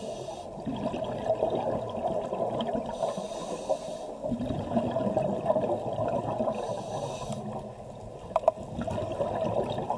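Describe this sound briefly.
Scuba diver breathing through a regulator underwater.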